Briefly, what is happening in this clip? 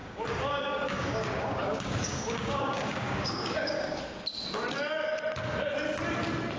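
Basketball game sound in a gym: a ball dribbling on the hardwood floor, sneakers squeaking in short high bursts, and players' voices calling out, all echoing in the large hall.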